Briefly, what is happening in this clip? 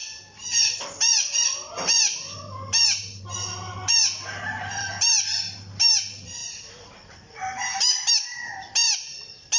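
Blue-crowned hanging parrot (serindit) calling: a rapid series of short, sharp, high-pitched chirps repeated throughout.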